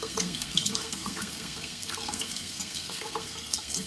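Kitchen faucet running a stream of water onto soaked oats in a stainless steel mesh strainer while fingers stir them, the water rushing through the grains and mesh into the sink with scattered small splashes.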